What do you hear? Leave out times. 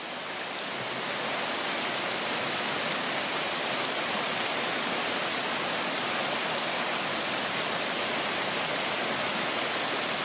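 Whitewater rapids of a rocky mountain brook rushing in a steady, dense wash of noise.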